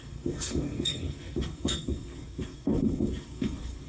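Dry-erase marker writing on a whiteboard: short scratchy strokes with a few brief high squeaks of the felt tip, and a couple of dull bumps, one at the start and one about two and a half seconds in.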